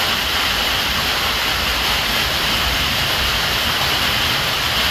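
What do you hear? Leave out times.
Steady rain falling onto the full water surface of a large water jar, with rainwater running into it from a downpipe: an even, unbroken hiss with a low rumble underneath.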